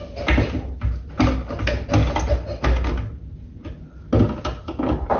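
Irregular light clicks and knocks as a cabinet latch screw is tightened by hand with a manual screwdriver, with a quiet second about halfway through.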